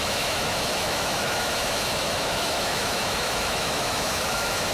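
F-35 fighter's F135 turbofan jet engine running at taxi power: a steady, loud jet rush with a thin high whine over it.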